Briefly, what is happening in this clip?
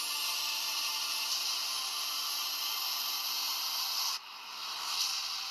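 Bugatti Chiron's quad-turbo W16 engine at full throttle near 400 km/h, buried in heavy wind and tyre noise.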